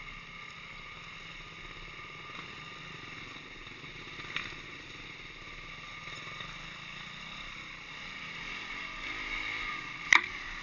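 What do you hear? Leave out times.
Honda CRF250X dirt bike's four-stroke single-cylinder engine running under a riding load, revving up and down as the bike is ridden off-road. A few sharp knocks stand out.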